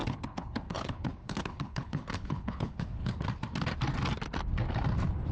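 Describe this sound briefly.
Mallet knocking loose the swing-bolt wing-nut clamps on a stainless steel tanker's manhole lids.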